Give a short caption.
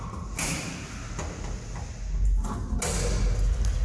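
Metal cable trunking lid being taken off and handled.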